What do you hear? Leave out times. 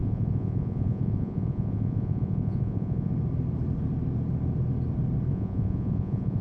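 The Cummins ISL9 inline-six diesel of a 2009 NABI 416.15 transit bus, heard from inside the bus, running steadily with a deep drone.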